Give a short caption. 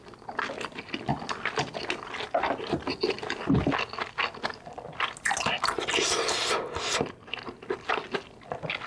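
Close-miked mukbang eating sounds: a person slurping kalguksu noodles and soup and chewing noodles and a dumpling, with a steady run of wet chewing and biting noises and a few longer slurps.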